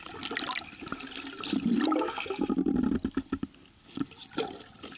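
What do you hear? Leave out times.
Muffled underwater sound in a swimming pool.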